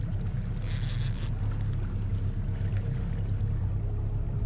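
Boat motor running steadily at low speed, with water and wind noise; two short hissing bursts in the first second and a half.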